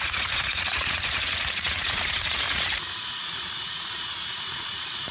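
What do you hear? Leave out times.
Battery-powered TOMY Trackmaster toy trains running on plastic track, their small electric motors and gears going steadily.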